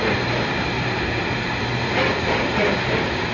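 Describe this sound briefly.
Loaded wagons of a long freight train rolling past at speed: a continuous rumble with clusters of wheel clatter over rail joints.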